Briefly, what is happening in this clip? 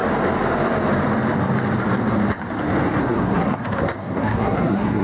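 Engines of a pack of demo race cars and trucks running at speed around an oval track.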